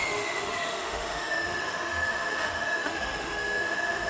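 Mito MX700 electric stand mixer running, its motor whine sliding down in pitch over the first couple of seconds and then holding steady as it beats cookie dough.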